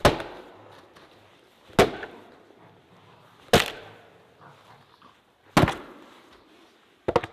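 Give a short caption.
An axe splitting wood on a chopping block.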